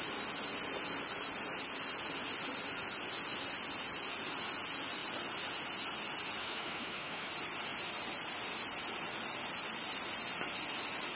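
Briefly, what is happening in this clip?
Summer cicadas buzzing in a steady, high-pitched chorus.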